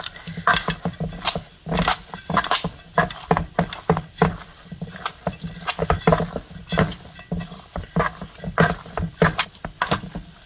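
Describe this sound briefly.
Hands kneading and pressing a stiff, crumbly dough of fava bean protein flour and coconut paste in a stainless steel bowl.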